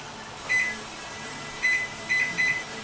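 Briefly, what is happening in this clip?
Microwave oven keypad beeping as its buttons are pressed to set a timer: five short, same-pitched beeps, unevenly spaced.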